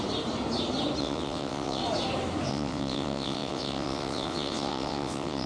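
Small birds chirping over and over in the trees, over a steady low background noise.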